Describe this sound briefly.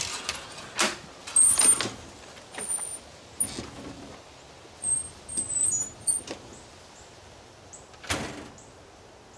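Screen door opening and banging shut.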